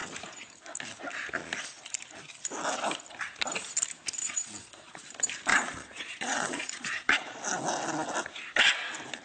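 A bulldog and a corgi play-fighting, growling and barking in short irregular bursts.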